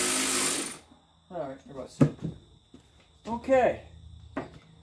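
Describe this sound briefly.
Power drill running in three long bursts.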